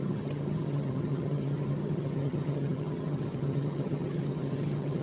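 Freight train rolling past a level crossing: a steady low rumble of the cars and wheels on the rails, heard muffled from inside a car.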